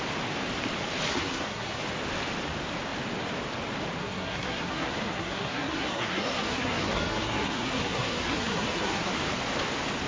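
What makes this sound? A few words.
river rapids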